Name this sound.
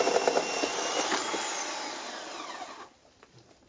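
chainsaw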